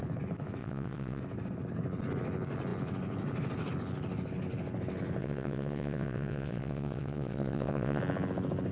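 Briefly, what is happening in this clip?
LNER A4 Pacific steam locomotive Mallard working hard with its double Kylchap exhaust, a fast, steady chuffing that grows gradually louder as the train approaches.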